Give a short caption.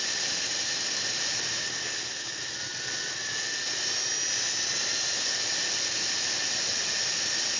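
Motorcycle riding at road speed: wind rushing over the bike-mounted camera with the engine running beneath it and a steady high whine.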